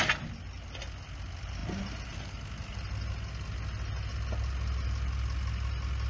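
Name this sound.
truck engine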